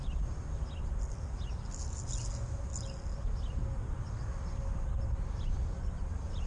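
Wind rumbling on the microphone. Faint, short, high chirps that slide downward in pitch repeat irregularly over it, about one or two a second.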